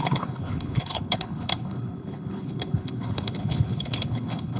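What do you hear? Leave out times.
Small irregular clicks, ticks and rubbing as a gloved hand screws a new oil filter onto its mount by hand.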